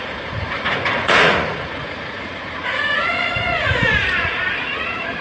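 An ambulance's engine running low as the vehicle moves off slowly, with one sharp bang about a second in.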